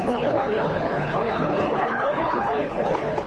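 Several people talking at once: overlapping conversational chatter of a group.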